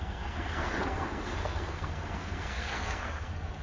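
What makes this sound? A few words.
ocean waves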